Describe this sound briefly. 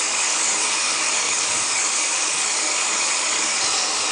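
Steam crane letting off steam.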